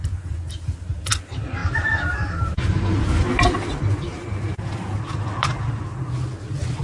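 Three separate sharp clicks and knocks, the loudest in the middle, from tin snips clipping a small wooden piece and a plastic cup being set down on a wooden plank, over a low steady rumble.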